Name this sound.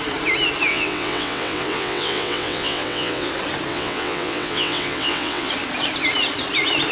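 rain and birds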